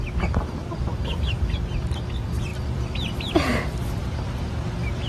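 A small flock of chickens close to the microphone, making many short high chirps and clucks, with one louder, harsh call just after three seconds in.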